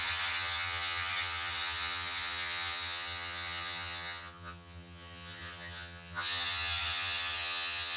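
Black Flag aerosol insecticide can spraying: a long, steady hiss that dies away about four seconds in, then after a short pause a second long spray starting abruptly about six seconds in.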